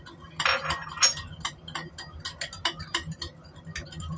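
Metal spoon stirring a liquid sauce in a small ceramic bowl, clinking against the bowl in quick, regular ticks, about three or four a second, with a louder stretch about a second in.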